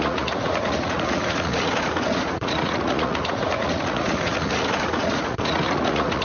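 Street-skating sounds from many clips layered together: skateboard wheels rolling on concrete in a dense steady rumble, thick with board clacks and pops. The noise dips briefly twice, about three seconds apart.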